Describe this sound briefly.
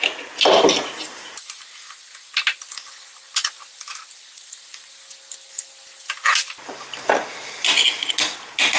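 Small metal hand tools clicking, clinking and scraping against the sheet-metal case of a small synchronous clock motor as its tabs are worked loose and the gear-train cover is pried off. The sharp clicks come irregularly.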